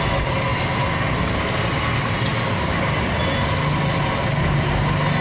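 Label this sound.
deep frying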